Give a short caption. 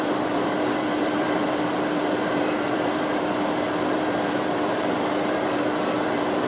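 Tosa Kuroshio Railway diesel railcar heard from inside the car, with a steady running hum as it slows into a station.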